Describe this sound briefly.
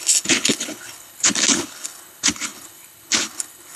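Dull knocks and crunches of a wooden pole jabbed again and again into the soft, rotten core of a dead buri palm trunk section, digging out the pulp to hollow it.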